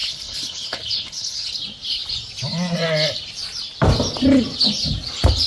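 A goat bleats once, a short wavering call about two and a half seconds in. Near the end come a couple of sharp knocks, the loudest one just before the end.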